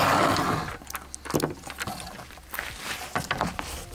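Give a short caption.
Scraping and knocking as a solar panel is set down on wooden beams and sheets of cardboard are laid over it. After a sudden break, plastic solar cable connectors scrape and rattle across a wooden table.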